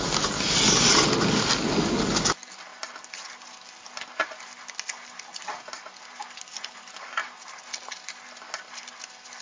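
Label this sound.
cardboard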